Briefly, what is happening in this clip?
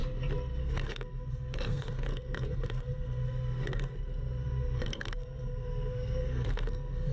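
Bobcat E10 mini excavator's diesel engine running steadily with a constant whine over its rumble, and frequent sharp knocks and clanks as the machine works at a palm stump.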